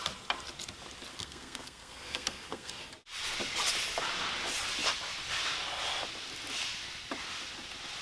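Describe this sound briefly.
Scattered small clicks, taps and rustles of hands pressing and smoothing a paper-backed adhesive decal strip onto a car's painted hood, over a steady background hiss.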